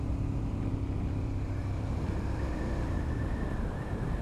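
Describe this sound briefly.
Suzuki SV 650 V-twin engine running under way.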